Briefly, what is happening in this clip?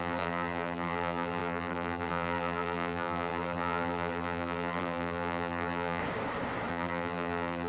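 Steady machine hum running throughout with several constant tones, at a level as loud as the talking, like a motor-driven blower or fan running in the grooming room.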